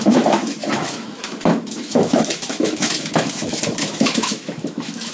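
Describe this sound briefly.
A small dog playing on a hard floor: many irregular clicks and taps of its claws and of small bounced objects hitting the floor, with occasional short vocal sounds from the dog.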